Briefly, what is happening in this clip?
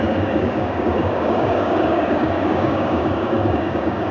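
Wind buffeting the camera microphone: a steady rushing rumble with irregular low flutter.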